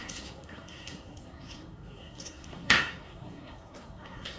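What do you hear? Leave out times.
Wet squishing and clicking of bare hands mixing rice and fish curry on steel platters, with the sounds of mouths eating; irregular sharp clicks.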